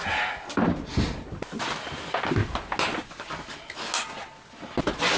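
A folding camp cot's metal frame being unfolded and set up: a string of sharp clacks and knocks as the legs and frame bars snap into place and bump the plywood floor.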